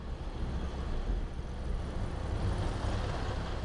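Motorcycle running at riding speed, a steady, loud rush of engine and road noise with traffic around it.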